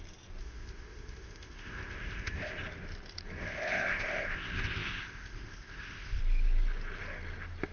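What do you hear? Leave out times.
Wind buffeting the microphone of a camera on a moving chairlift, a low rumble with hissing gusts that swell and fade several times.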